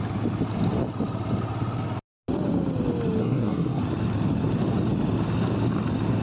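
Motorcycle engine running steadily while riding, mixed with wind and road noise on the microphone; the sound cuts out for a moment about two and a half seconds in.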